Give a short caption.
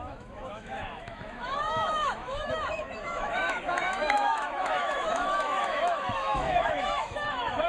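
Several high-pitched voices shouting and calling out over one another, no clear words, from players and spectators at a girls' soccer game.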